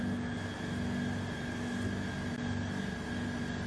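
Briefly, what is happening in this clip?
Steady mechanical hum with a faint high whine running through it, unchanging throughout.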